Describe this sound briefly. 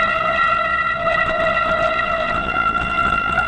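Bicycle brake squealing.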